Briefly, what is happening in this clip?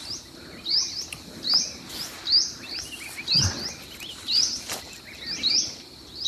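A wild bird calling over and over.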